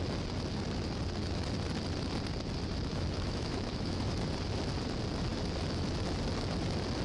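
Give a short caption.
Mooney light aircraft's piston engine and propeller running steadily, heard from outside the airframe at the tail with wind rushing over the microphone.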